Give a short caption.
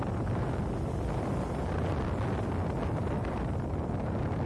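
Steady wind noise buffeting the microphone of a moving motorcycle, with the engine running underneath.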